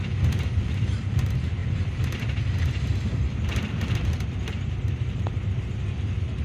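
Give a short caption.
Inside the cabin of a moving Yutong bus: a steady low rumble of engine and road noise, with small clicks and rattles from the cabin fittings.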